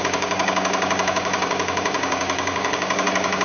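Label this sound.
car engine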